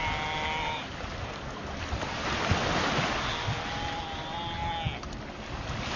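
Surf and wind on the microphone at a Galapagos sea lion colony, with two drawn-out calls from the sea lions, one at the start and one about three and a half seconds in, each lasting about a second and a half.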